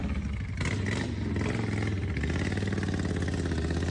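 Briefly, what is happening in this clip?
Cruiser motorcycle engine running loud and close as the bike rolls off.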